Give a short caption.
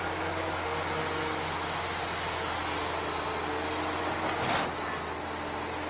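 Large Hitachi hydraulic excavator's diesel engine running steadily under working load, a deep hum with a few steady tones that shift slightly as it digs and swings.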